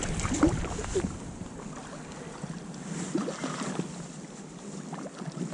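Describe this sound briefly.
Small splashes and lapping water as a hooked Lahontan cutthroat trout thrashes at the lake surface near the landing net.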